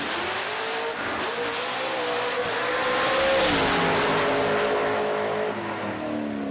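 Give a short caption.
Drag race cars' engines running hard on the strip, the engine note rising and falling over and over with a deep rumble underneath.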